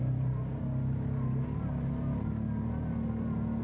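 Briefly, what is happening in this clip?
Side-by-side UTV engine running steadily under load as the machine drives through a shallow creek.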